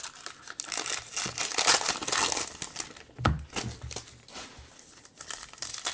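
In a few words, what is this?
card pack wrapper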